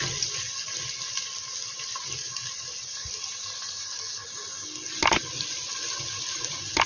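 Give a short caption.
Sliced onions dropped into hot oil in a non-stick pot, sizzling as they fry.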